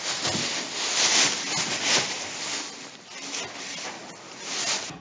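Straw bedding rustling and crunching under a weanling foal's hooves and a person's boots as the foal shifts and backs up on a lead rope. The rustling cuts off suddenly shortly before the end.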